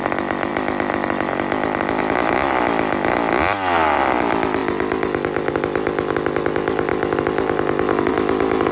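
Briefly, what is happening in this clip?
Two-stroke chainsaw revving up and down several times.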